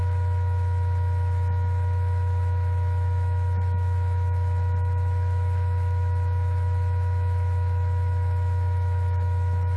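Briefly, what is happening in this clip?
Laptop cooling fan running steadily, picked up by the laptop's built-in microphone: a constant low hum with several faint steady whining tones above it.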